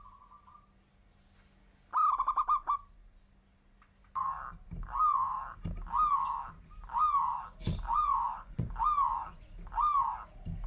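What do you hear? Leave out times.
Zebra dove (perkutut) cooing loudly.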